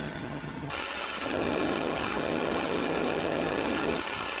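Cast iron box bed casting for a Stuart 10V steam engine being rubbed by hand on wet 400-grit wet-dry paper over a flat surface plate, a gritty scraping, to take out milling marks.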